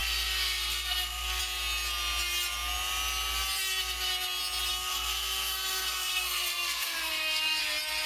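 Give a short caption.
Ryu RDG 3.2 mini die grinder (rotary tool) running continuously, its bit grinding plastic to tidy up a melted soldering mark.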